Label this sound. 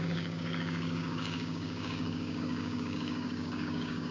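engine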